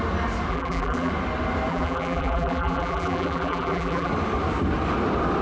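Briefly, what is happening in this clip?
Interior sound of a modernized Metrovagonmash 81-717 metro car running: a steady low rumble from wheels and track under a thin motor whine that rises slowly as the sound grows louder.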